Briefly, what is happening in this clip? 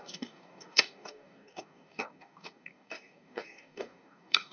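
Close-up chewing of a mouthful of shredded green papaya salad and rice noodles.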